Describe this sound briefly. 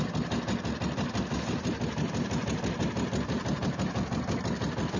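Small wooden fishing boat's engine running under way with a steady, rapid pulsing beat.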